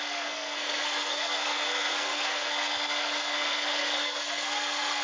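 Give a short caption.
Eureka bagless upright vacuum cleaner running steadily through its hose and wand, a constant motor hum with a high whine, while shredded paper rattles up the hose.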